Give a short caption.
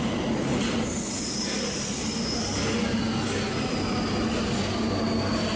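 Alstom Metropolis metro train pulling into an underground station and braking to a stop.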